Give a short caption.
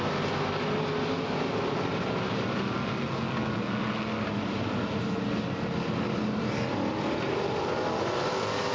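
A pack of dirt-track race cars running hard around the oval, their engines overlapping with pitches that waver up and down through the turns.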